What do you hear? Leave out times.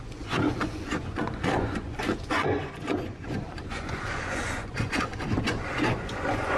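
A loose engine mount being twisted and worked up through a tight gap among engine parts by hand: irregular knocks and clunks with rubbing scrapes of metal and rubber against the surrounding parts.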